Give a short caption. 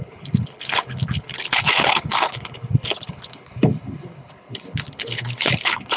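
Foil wrapper of a Topps baseball card pack being torn open and crumpled by hand: irregular bursts of crinkling and crackling.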